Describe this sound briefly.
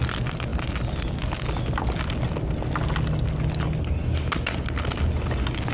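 Dyed gym chalk blocks being crushed, giving irregular sharp crunches and cracks.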